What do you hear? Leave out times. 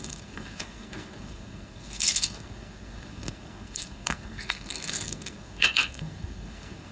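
Slime and small plastic pieces handled close to the microphone.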